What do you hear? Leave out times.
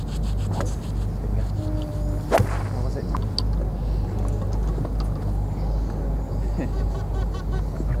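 Golf iron striking balls on a driving range.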